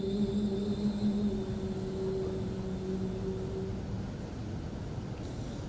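A woman's voice holding one long, steady note of Quran recitation (tilawah), fading out about four seconds in, over a steady low rumble.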